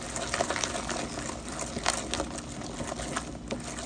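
Pink silicone whisk beating thick chocolate brownie batter in a glass bowl: wet, sloshing stirring with many quick, irregular ticks from the whisk strokes.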